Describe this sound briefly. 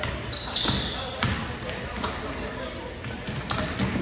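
A basketball being dribbled on a hardwood gym court, its bounces echoing in the large hall, amid the voices of players, coaches and spectators.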